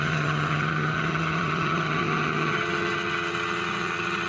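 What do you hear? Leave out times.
Mini moto race bike engine running hard around a track.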